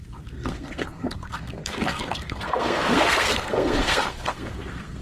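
Shallow seawater sloshing and splashing among rocks, growing louder for a couple of seconds around the middle, with a few small knocks.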